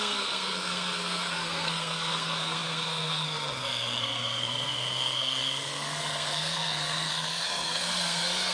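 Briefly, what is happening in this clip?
Turbocharged International diesel pulling tractor at full throttle, hauling a weight-transfer sled.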